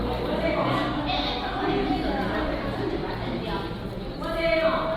Sanyi Station, Miaoli County - In the station hall
In the station hall, Traffic sound, Many women
Miaoli County, Sanyi Township, 16 February 2017